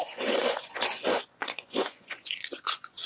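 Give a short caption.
Close-miked crunching and chewing of crispy yam chips: irregular crackling bites and chews.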